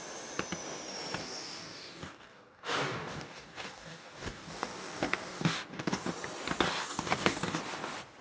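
A nylon pump sack being squeezed to inflate an air sleeping pad: air hisses through the valve with crinkling and rustling of the fabric. The hiss dies away briefly about two and a half seconds in, then starts again with more crackling of the nylon as the sack is pressed down once more.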